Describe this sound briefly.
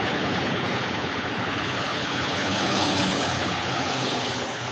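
A loud engine drone with a rushing noise over it, cutting in suddenly and slowly fading.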